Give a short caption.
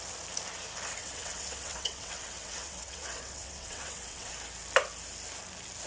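Chicken, potato and carrot filling sizzling in a frying pan as it is stirred with a wooden spatula, freshly spiced.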